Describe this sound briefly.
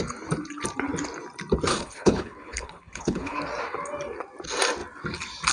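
People eating rice and fish curry with their hands: wet chewing and lip smacks, with fingers mixing rice on plates, in irregular sharp clicks and smacks.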